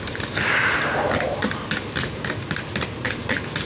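Plastic spoon stirring slime in a small plastic cup as laundry detergent is mixed in to activate it: a run of quick, irregular sticky clicks, with a short hiss about a second in.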